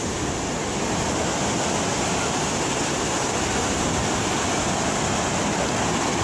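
Ocean surf breaking on a sandy beach: a steady rush of waves.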